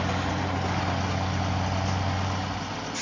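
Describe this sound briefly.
Heavy diesel truck engine running steadily.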